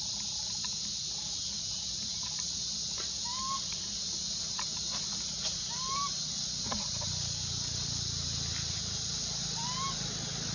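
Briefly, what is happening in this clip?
Forest ambience.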